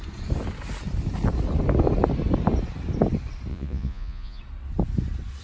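Handling noise from a phone being moved around inside a car's cabin: light knocks and rustles over a steady low rumble, busiest in the first half and with two more knocks near the end.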